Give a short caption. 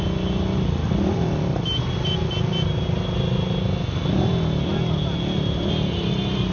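Many motorcycle engines running together in a slow-moving rally.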